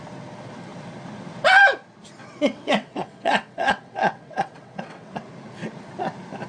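A single loud, high-pitched startled yelp about one and a half seconds in, at a live lobster thrust close, then a run of laughter, short bursts about three a second that fade away.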